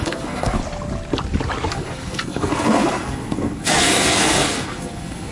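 Water lapping and splashing around a kayak's hull as it is paddled in to the shore, with small knocks and clicks, and a louder rushing swish lasting about a second about three and a half seconds in.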